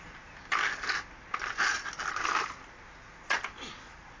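Gritty scraping and crunching of sand and small stones on concrete, in a few short bursts, as a plastic toy truck is pushed through the dirt and a child's hand sweeps it, with one sharp click about three and a half seconds in.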